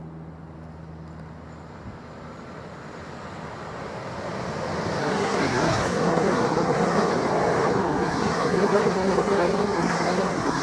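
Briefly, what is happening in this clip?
Southern Class 377 Electrostar electric multiple unit approaching and running through the station close by at speed.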